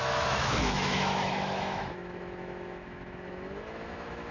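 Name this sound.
car engine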